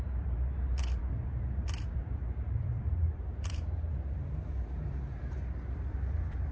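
Three short sharp clicks, the first two a second apart and the third nearly two seconds later, over a steady low rumble.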